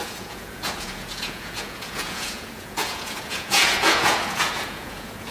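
A dancer's shoes scuffing and sliding on a stone floor: a few light scuffs, then a louder run of scraping about three seconds in.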